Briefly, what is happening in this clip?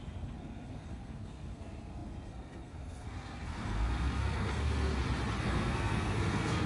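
A large Isuzu police truck driving past close by.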